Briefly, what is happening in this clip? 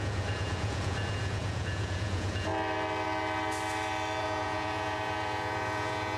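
Diesel freight locomotives, NS GE C40-9Ws, working hard as they pull off, with a steady low engine rumble.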